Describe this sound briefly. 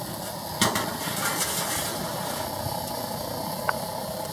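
Steady rushing noise with a few sharp clicks and knocks as the metal gas valves and rotisserie parts of an LPG roast-chicken griller are handled.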